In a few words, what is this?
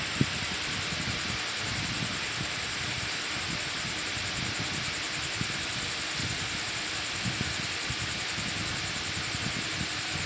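vegetable cutting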